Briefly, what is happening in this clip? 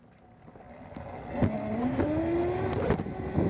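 Razor E150 electric scooter pulling away.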